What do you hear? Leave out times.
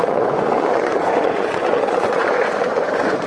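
Skateboard wheels rolling over paving, a steady rough rumble, broken several times by sharp clacks of the board hitting the ground.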